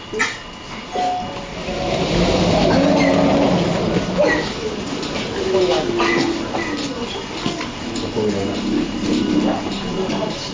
Chartres, France - Chartres station
Chartres station - Several trains make their take in and off on the adjacent platforms 2B and 6 (do not try to understand). I recorded 3 trains. First, a train incoming Chartres station, terminus. After, it's a diesel engine connecting Brou and Courtalain villages. The locomotive makes a terrible noise. Then a conventional TER train ensures the connection between Chartres and Paris-Montparnasse stations. Along the platform, lively conversations take place.
0:00 - 3:00 - The quiet waiting room of the station.
3:00 - 4:10 - The main hall of the station.
4:10 - 5:30 - Incoming train from Le Mans city.
5:28 - PAPA !!!!!
7:30 - 10:45 - Outgoing train to Courtalain village.
10:45 to the end - Outgoing train to Paris.
16:38 - AYOU !
31 December 2018